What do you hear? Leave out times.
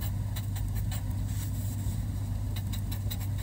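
Black marker pen writing by hand on a sheet of paper: a steady run of short pen strokes and taps on the page, over a steady low hum.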